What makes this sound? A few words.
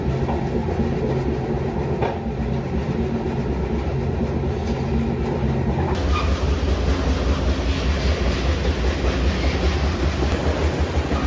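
freight train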